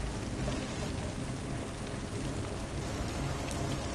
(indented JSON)
{
  "title": "Fountain, Zoetermeer",
  "date": "2010-10-13 16:48:00",
  "description": "Fountain next to an office building during sound walk",
  "latitude": "52.06",
  "longitude": "4.49",
  "timezone": "Europe/Berlin"
}